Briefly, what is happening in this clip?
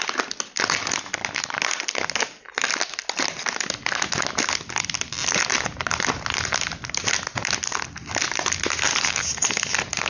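A foil-lined ice cream wrapper crinkling and tearing as gloved hands handle it and pull it open.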